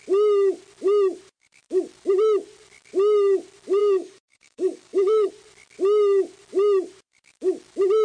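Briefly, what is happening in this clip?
Owl hooting.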